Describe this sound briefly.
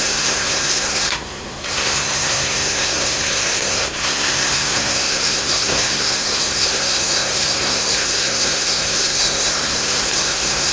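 Lego Technic Power Functions electric motor running steadily, turning the gear train that swings the crane around.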